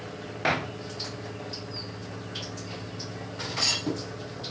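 Metal utensil clinking against a large stainless steel pot of salted water: one sharp clink about half a second in, and a ringing clatter near four seconds, over a steady low hum.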